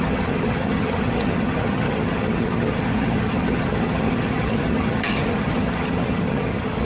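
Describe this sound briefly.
A steady low hum.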